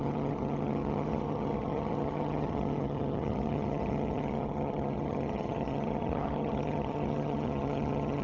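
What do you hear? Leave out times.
Lifan 150cc air-cooled single-cylinder dirt bike engine running at a steady cruising speed.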